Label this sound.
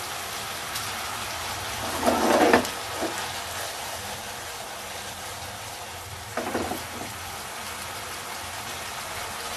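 frying food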